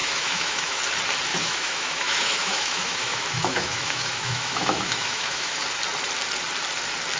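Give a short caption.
Onions and frozen tomato pieces sizzling faintly in oil in a frying pan, with a few light knocks of a spatula against the pan.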